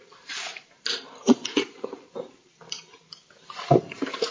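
Close-up chewing and wet mouth sounds of people eating fufu with palmnut soup and meat, in short, irregular clicks and smacks.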